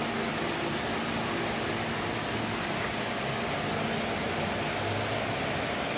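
A steady machine hum with an even hiss and a few fixed tones, unchanging throughout.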